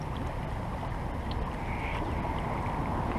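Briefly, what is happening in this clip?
Water lapping against the rocks at the shoreline.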